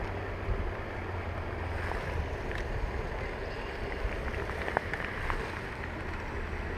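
Steady low rumble of wind and outdoor ambience on the microphone, with a few faint clicks from the fish lip grip and scale being handled.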